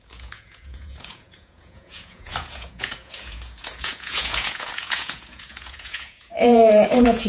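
Packaging crinkling and rustling as the contents of a parcel are unwrapped by hand, in a run of crackles that is busiest around the middle. Near the end a woman's voice speaks up.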